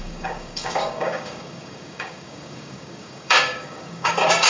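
Aluminum display-truss parts clinking as they are fitted together by hand: a few light metal clicks, then from about three and a half seconds in several louder clanks, each with a short ring.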